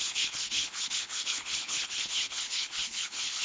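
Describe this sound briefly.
Sandpaper on a hand block scrubbing back and forth over the underside of a cured cast concrete sink, flattening its bumpy surface.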